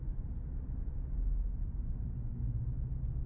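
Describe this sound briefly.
Car driving on a road: a steady low rumble of engine and tyre noise, with faint scattered ticks.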